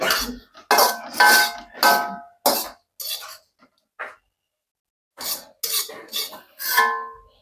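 Metal spatula scraping and knocking against a metal wok as fried rice is scooped out, about a dozen strokes, some leaving the wok ringing briefly. There is a pause of about a second midway.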